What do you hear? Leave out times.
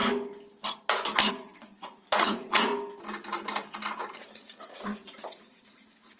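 Metal clinks and scrapes as a new brass ball valve is threaded into a water heater's drain port and tightened with an adjustable wrench.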